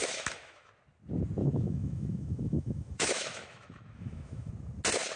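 Three single semi-automatic shots from an AR-15 rifle, the first near the start and the last near the end. Each sharp crack is followed about a third of a second later by a fainter second crack. A low rumbling noise runs between the first two shots.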